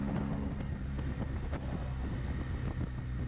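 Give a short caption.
BMW GS motorcycle's boxer-twin engine, heard onboard, its note climbing and dropping several times as the rider accelerates and backs off through the bends, with wind rushing over the microphone.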